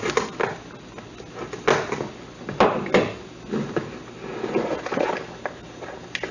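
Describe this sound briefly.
Hands tearing and pulling open a Priority Mail cardboard box: cardboard and paper ripping and rustling, with many sharp clicks and knocks as the box is handled on a wooden table.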